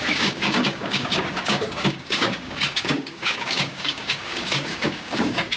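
Freshly gaffed tuna thrashing on the boat deck, rapid irregular slaps and knocks as it beats against the deck.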